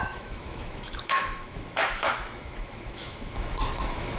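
Small prep bowls clinking and knocking against the rim of a mixing bowl as ingredients are emptied in: five or six separate clinks, some with a brief ringing tone.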